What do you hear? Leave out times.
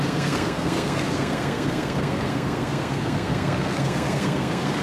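Waterside harbour ambience: choppy water lapping and wind, over a steady low hum.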